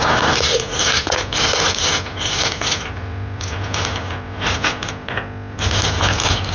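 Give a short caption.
Cellophane-wrapped hard candies being stirred by hand in a glass jar.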